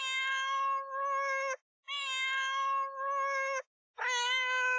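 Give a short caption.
Domestic cat meowing over and over, about twenty drawn-out, even-pitched meows in quick succession.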